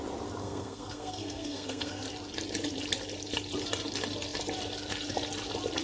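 Pot of bean stew in red palm oil simmering on the cooktop, bubbles popping and oil crackling, with the pops coming thicker from about two seconds in. A steady low hum lies underneath.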